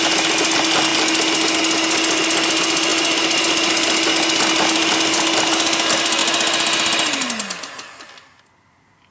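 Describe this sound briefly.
Electric hand mixer motor running at a steady high speed, its beaters fitted with coloured pencils that scrape and rattle against paper.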